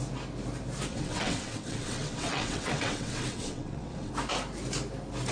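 A few separate light clicks and knocks of small objects being handled at a desk, about five in all and spread a second or so apart, over a steady low hum.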